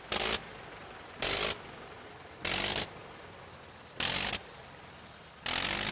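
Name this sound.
aircraft engine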